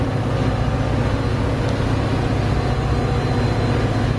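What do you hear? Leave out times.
Metra F40PH diesel locomotive idling at a standstill: the steady low drone of its EMD 16-cylinder two-stroke engine, with a few steady higher tones over it.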